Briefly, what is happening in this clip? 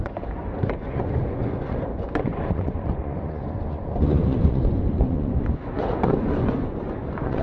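Skateboard wheels rolling with a continuous rough rumble, broken by several sharp clacks of the board.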